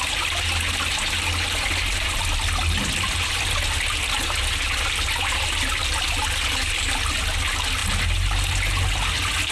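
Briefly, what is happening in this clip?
Water falling in thin streams from a pipe into a small garden fish pond, a steady trickling splash.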